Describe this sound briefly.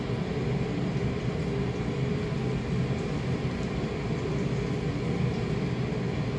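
Steady low mechanical hum and rumble.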